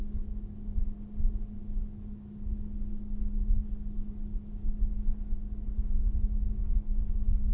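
Wind buffeting the microphone as an uneven low rumble, with a steady low hum underneath.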